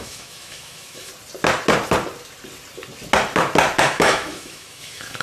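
A utensil clattering against a bowl: three short knocks about one and a half seconds in, then a quick run of about six about a second later.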